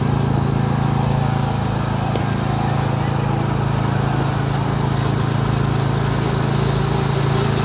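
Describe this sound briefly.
Petrol-engined cylinder (reel) mower running steadily while being pushed along the pitch, growing louder as it comes closer.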